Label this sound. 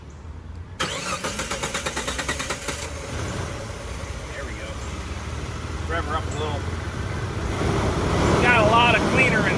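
car engine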